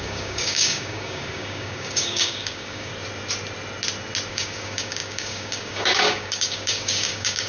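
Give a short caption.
Mustard seeds spluttering in hot oil in a small steel frying pan.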